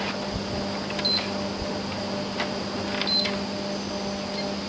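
PS4 Pro console being switched on: two short, high beeps about two seconds apart, with faint handling clicks over a steady low hum. The console starts and then shuts itself off at once, a power fault that the technician suspects is a short circuit.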